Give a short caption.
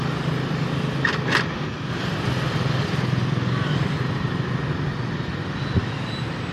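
Motorbike engine running with wind and the noise of surrounding street traffic.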